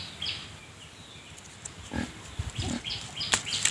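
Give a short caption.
A piglet grunting, with rustling leaves and small snaps as bird's eye chillies are picked by hand.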